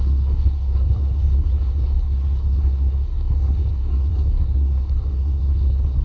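Car idling while stopped in traffic, heard from inside the cabin as a steady low rumble.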